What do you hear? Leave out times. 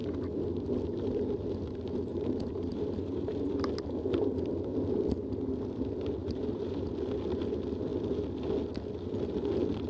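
Mountain bike rolling fast along a gravel forest path: a steady low rumble of the tyres on the gravel, with a few faint clicks.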